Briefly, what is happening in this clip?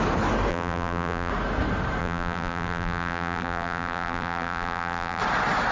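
A bunch of road racing bicycles approaching and riding past close by.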